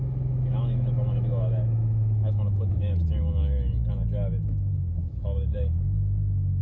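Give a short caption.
Car engine heard from inside the cabin, its pitch falling as the car slows.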